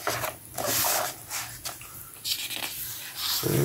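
Photobook pages being turned by hand: several soft paper swishes and rustles. A short murmur of voice near the end is the loudest sound.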